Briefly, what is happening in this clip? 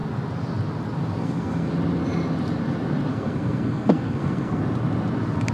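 Steady road noise inside a moving car at highway speed: engine and tyre noise, with a few faint clicks now and then.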